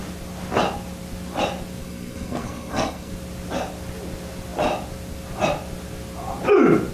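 A karate practitioner's sharp, forced exhalations, one with each technique of the kata, about one a second. About six and a half seconds in comes a much louder voiced exhale whose pitch falls.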